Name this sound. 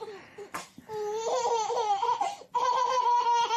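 baby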